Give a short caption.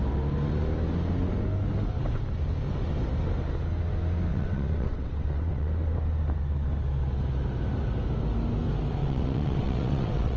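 Motorcycle engine running under way on a mountain road.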